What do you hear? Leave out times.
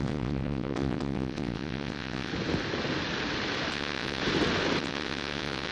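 Aerial fireworks going off in a dense barrage: many sharp bangs of shell bursts in quick succession over a continuous crackle.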